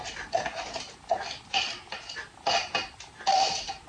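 White plastic spatula scraping and tapping against a plastic measuring cup as grated onion is knocked out into a bowl: a run of short, light taps and scrapes, roughly two a second and unevenly spaced.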